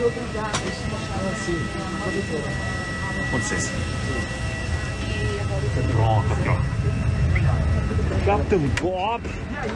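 Cabin of a parked Airbus A321: a steady low hum of the aircraft's systems with a thin high whine, swelling a little in the middle. Passengers' voices talk in the background during disembarkation, with a few light knocks.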